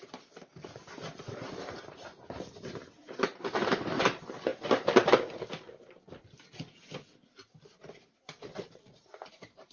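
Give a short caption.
Cardboard packaging being handled and shifted: irregular rustling and scraping in two longer bursts, with a few sharp knocks.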